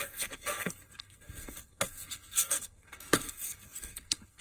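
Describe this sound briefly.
Tiny kitten's claws scratching and scrabbling on a carpet mat as it wrestles and kicks a plush toy: irregular rustles and clicks.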